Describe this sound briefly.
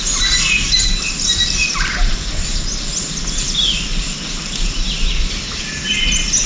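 Wild songbirds singing.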